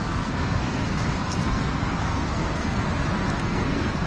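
Steady rushing roar of water pouring out of a dam into the river below.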